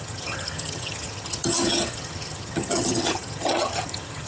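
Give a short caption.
Slotted spatula scraping and knocking in a nonstick frying pan and against a plate as stir-fried vegetables are scooped out, in short separate bursts with quieter gaps between. A low steady hum runs underneath.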